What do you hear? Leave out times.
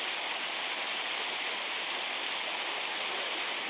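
Water rushing steadily down a fish ladder, a loud and even cascading rush with no change in level.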